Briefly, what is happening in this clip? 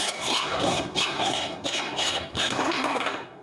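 Steel seat post levering against a cheap 19 mm combination wrench clamped in a bench vise.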